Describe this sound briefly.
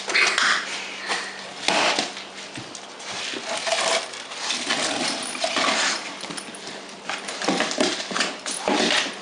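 A German Shepherd playing with a tube toy on the floor: repeated clattering and knocking as the toy is mouthed, pawed and knocked about, irregular throughout.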